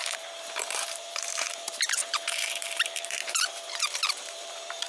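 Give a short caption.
Short scattered squeaks and creaks of a plastic front splash shield rubbing against the underbody as it is pushed into place and fastened, with a faint steady hum under it.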